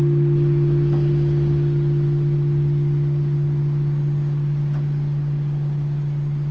Carillon, Bergues, France - Carillon, Bergues, 3 p.m.
The carillon of the Beffroi in Bergues, scene of the popular movie "Bienvenue chez les Ch'tis", recorded up in the chamber of the carillonneur. Zoom H2.